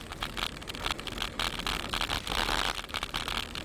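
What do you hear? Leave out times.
Wind rushing over the microphone on a moving bicycle, mixed with tyre and road noise: an even, fluttering rush.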